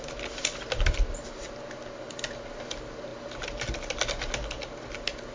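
Typing on a computer keyboard: keys clicking in quick, irregular runs, over a faint steady hum, with a low bump about half a second in.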